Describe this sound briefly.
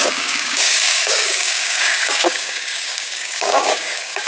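Onions, chillies and sauce sizzling in a hot stainless-steel wok while a spatula stirs them, with scattered sharp scrapes and clicks against the pan.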